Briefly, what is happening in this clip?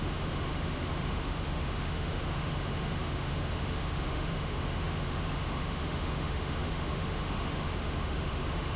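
Helicopter in flight, its rotor and engine running steadily and loud.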